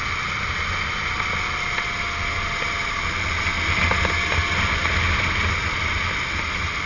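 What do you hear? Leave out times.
Bombardier snowcat's diesel engine running steadily with its tracks clattering, heard from the open passenger deck right behind the cab; a thin whine drifts slowly up and down in pitch over the engine noise.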